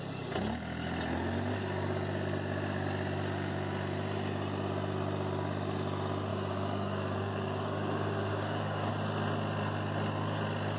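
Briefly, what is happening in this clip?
Compact 4x4 tractor's engine running steadily under load as it pulls a tine cultivator through the soil.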